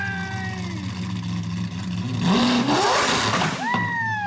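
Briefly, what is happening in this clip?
Lamborghini Aventador SV's 6.5-litre V12 running loud and being blipped again and again: each rev climbs quickly in pitch and falls back to a fast idle. These are cold revs just after the engine's first start following the rebuild.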